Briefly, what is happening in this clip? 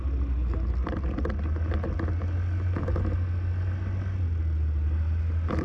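Wind buffeting the microphone over a scooter's engine and road noise while riding at moderate speed, a steady low rumble with scattered light rattles and clicks.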